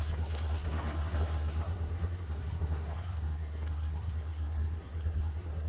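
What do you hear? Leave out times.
Wind buffeting the phone's microphone as a low, steady rumble, over a faint wash of rain and running creek water.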